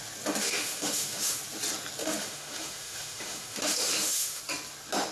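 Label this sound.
ladle stirring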